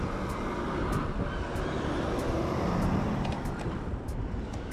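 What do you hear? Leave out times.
Road traffic running alongside the bike path, mixed with wind rumble on the handlebar-height camera as the bike moves.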